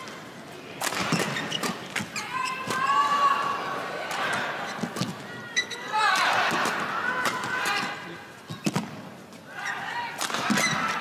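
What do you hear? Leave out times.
A badminton doubles rally: rackets crack against the shuttlecock again and again at an uneven pace, with short high squeaks from the players' shoes on the court.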